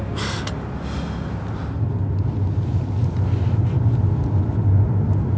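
Steady low rumble of a running vehicle, growing louder from about two seconds in, after two short swishing noises.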